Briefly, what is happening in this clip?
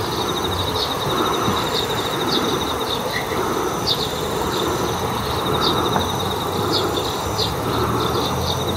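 Insects trilling steadily at a high pitch.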